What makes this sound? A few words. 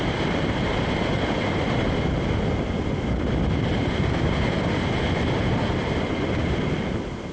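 wind noise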